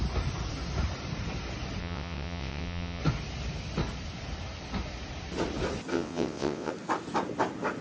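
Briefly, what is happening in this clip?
Steam-hauled train on the move: low rumble of passing coaches.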